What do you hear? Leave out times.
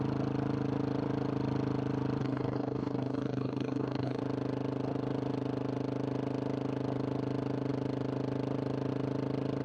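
2021 Husqvarna 701 Supermoto's single-cylinder engine, breathing through a Wings aftermarket exhaust with a large dB killer, running steadily at a cruising pace on a dirt road.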